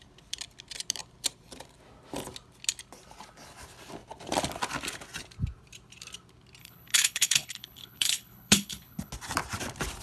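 Corrugated cardboard shipping box being cut open and its flaps pulled apart: irregular scrapes, rustles and sharp clicks of cardboard and tape, in bursts that grow louder in the second half.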